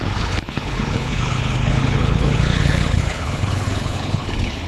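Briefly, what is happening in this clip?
Steady road traffic noise with vehicle and motorbike engines passing close by, broken by a few brief dropouts.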